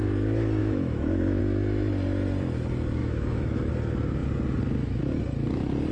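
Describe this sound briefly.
Dirt bike engine being ridden, revving up and down over and over as the throttle opens and closes.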